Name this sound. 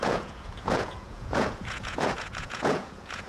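marching footsteps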